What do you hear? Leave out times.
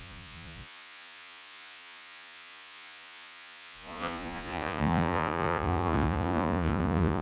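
Steady rain with thunder.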